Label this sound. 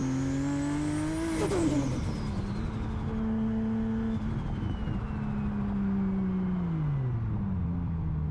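car engine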